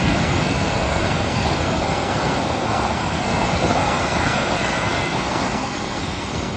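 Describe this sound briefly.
Rough sea surf breaking and washing up a sandy beach.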